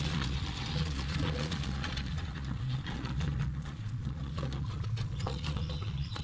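A vehicle engine idling with a steady low hum, under scattered light clicks and rattles.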